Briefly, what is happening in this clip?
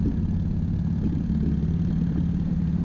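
2005 Harley-Davidson Softail Springer Classic's Twin Cam 88B V-twin engine running steadily under way.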